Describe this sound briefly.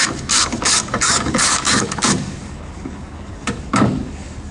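Ratchet screwdriver with a T25 Torx bit clicking as it undoes the screws holding a car door catch.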